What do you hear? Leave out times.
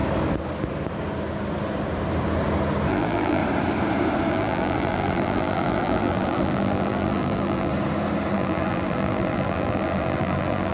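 Tracked rice combine harvester running steadily while it cuts and threshes paddy: a constant engine drone mixed with the noise of the threshing machinery.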